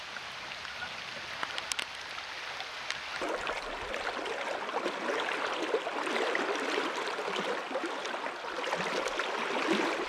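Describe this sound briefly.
River current flowing steadily while rain falls on the water.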